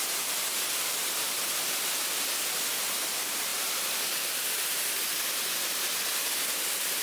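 Waterfall rushing steadily: an even hiss of falling water with little low end, no pitch or rhythm, growing slightly louder in the second half.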